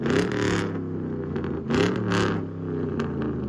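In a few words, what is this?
truck exhaust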